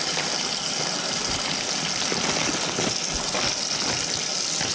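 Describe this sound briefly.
Kitchen sink tap running in a steady stream while small cleaned bream are rinsed under it, with faint small knocks of the fish being handled.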